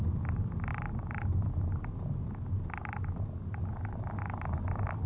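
Car driving, heard from inside the cabin: a steady low engine and road rumble, with irregular short bursts of higher-pitched rattly noise on top.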